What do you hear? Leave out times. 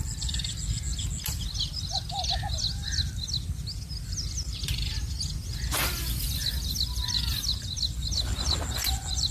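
Birds calling.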